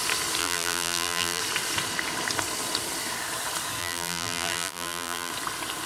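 Poricha pathiri, a rice-flour and coconut flatbread, deep-frying in hot oil in a steel pan: a steady bubbling with many small crackles.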